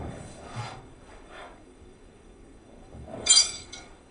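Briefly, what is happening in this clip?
Bare feet stepping and stamping on a wooden floor.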